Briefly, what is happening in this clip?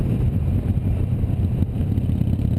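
Harley-Davidson motorcycle's V-twin engine running steadily at cruising speed, with wind rushing over the microphone.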